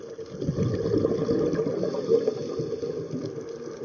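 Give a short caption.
Scuba diver breathing through a regulator underwater: long swells of low rumbling exhaust bubbles, with short hissing inhalations in between.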